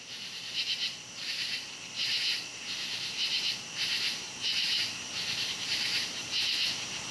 Soundscapes > Nature
Crickets Katydids and Some Windchimes 72425
Condo deck recording of katydids and crickets chirping away during a Summer evening. An occasional light breeze "activates" my wind chimes. Recorded with a Zoom H6 Essential. Edited with AVS Audio editor.
bugs, crickets, insects, katydids, wind-chimes